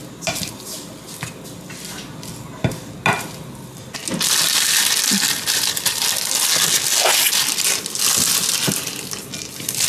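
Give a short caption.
A few light knocks.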